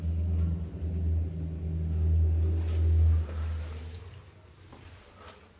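Dudley Tri-shell high-level toilet cistern and its flush pipe giving a low rumbling drone of running water that dies away about three and a half seconds in.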